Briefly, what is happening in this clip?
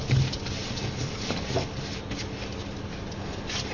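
Hands gathering and patting a ball of soft yeast dough on a floured wooden worktop.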